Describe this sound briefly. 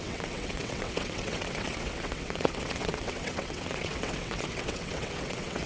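Steady rain falling, an even hiss full of small drop ticks.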